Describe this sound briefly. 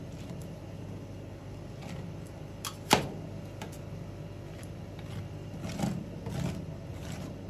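Metal spatulas tapping and scraping on the steel cold plate of a rolled-ice-cream machine while the frozen base is spread thin.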